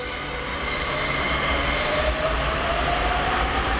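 Subway train pulling away: a rising electric motor whine over a rumble that grows louder.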